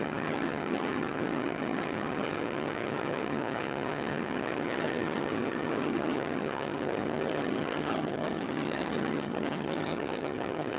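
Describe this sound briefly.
Train running on the rails: a steady rumble with frequent clicks from the wheels over the rail joints.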